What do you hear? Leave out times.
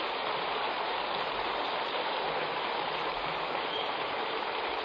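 Steady hiss and crackle of a 1940s radio broadcast recording with no program audio.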